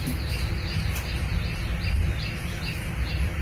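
Background ambience: a thin, high chirp repeating evenly about four times a second over a steady low rumble.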